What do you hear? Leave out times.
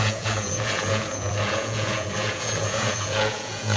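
Align T-Rex 470LT electric RC helicopter in flight.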